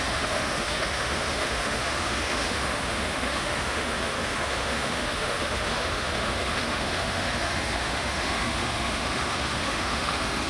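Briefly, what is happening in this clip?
Water running and splashing down a small cascade over stacked limestone ledges.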